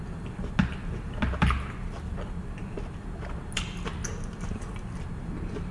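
Soft chewing and mouth sounds of a man eating sushi, with a few short faint clicks and taps, the sharpest about three and a half seconds in, as wooden chopsticks pick at the rolls on a wooden board.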